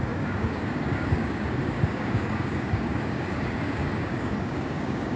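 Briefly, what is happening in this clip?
Steady rushing roar of a swollen, fast-flowing river in flood, with a low rumble underneath.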